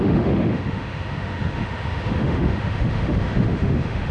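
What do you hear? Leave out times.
BNSF diesel freight locomotive's horn sounding for a grade crossing.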